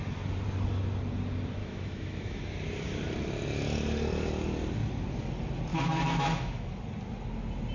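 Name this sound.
tractor engine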